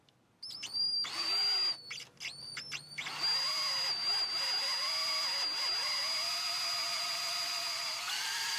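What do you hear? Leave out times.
Cordless drill drilling out a stripped bolt hole in the aluminum bell housing, overhead. It runs in a few short bursts.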